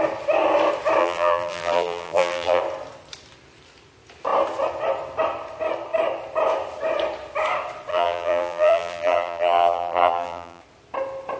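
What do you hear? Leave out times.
Meerkats calling during hand-feeding with anchovies.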